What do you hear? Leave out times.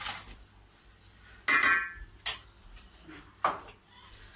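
Kitchen handling noise: scattered knocks and clinks of dishes and utensils on a counter.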